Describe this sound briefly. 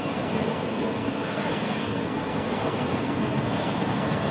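Empty intermodal flatcars of a Norfolk Southern freight train rolling past: a steady, loud rumble and rattle of steel wheels on rail, with faint high wheel squeal at times.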